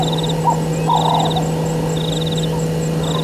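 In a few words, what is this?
animal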